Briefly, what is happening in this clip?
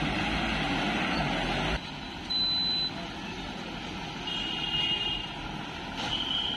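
Heavily loaded lorries' diesel engines running as they crawl through muddy, water-filled potholes. A few short high-pitched beeps sound now and then.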